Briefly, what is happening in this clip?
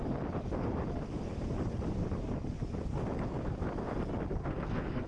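Wind buffeting the microphone in a loud, steady rumble, with waves breaking on the shore beneath it.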